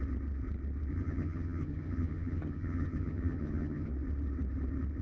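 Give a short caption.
Steady, loud wind buffeting the microphone of a camera on a bicycle going fast downhill, a deep rumble that holds without a break.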